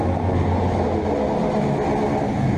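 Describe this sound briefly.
Motorcycle engines running during a group ride, heard from the seat of a green Kawasaki motorcycle.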